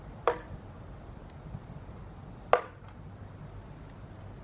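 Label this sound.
ring toss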